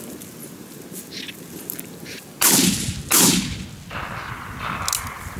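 Two loud shotgun shots in quick succession, about three quarters of a second apart, each dying away after the blast.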